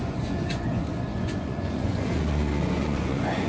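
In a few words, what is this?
engine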